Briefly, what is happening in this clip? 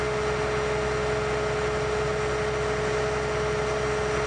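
A 2005 Kenworth T300 bucket truck's Cummins ISC diesel engine runs steadily with its hydraulic pump driving the Hi-Ranger boom. A steady, even whine sits over the engine hum and does not change.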